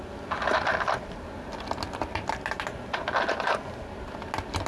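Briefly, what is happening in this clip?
Mechanical keyboard being typed on: irregular runs of fairly quiet key clacks with short pauses between them.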